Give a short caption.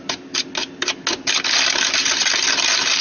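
Small plastic spoon clicking and scraping against a plastic candy-kit tray while powder and water are stirred into a gel.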